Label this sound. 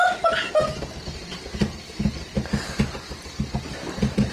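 laughter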